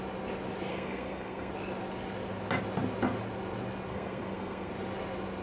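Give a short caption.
Wooden knocks as a pallet-wood rail is set down onto a tray's end uprights.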